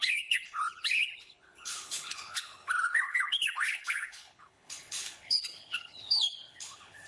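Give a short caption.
Female white-rumped shama calling.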